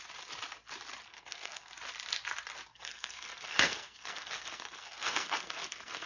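Plastic mailing bag crinkling as it is handled and torn open, with a sharp rip just before four seconds in.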